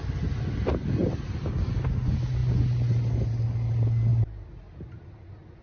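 Wind buffeting the microphone aboard a moving pontoon boat, with the boat motor's low steady hum coming in about two seconds in. Both cut off abruptly a little after four seconds, leaving a much quieter steady background.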